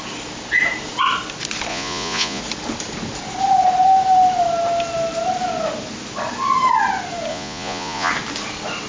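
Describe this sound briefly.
A dog shut in the garage whining and howling to be let in: a few short yelps.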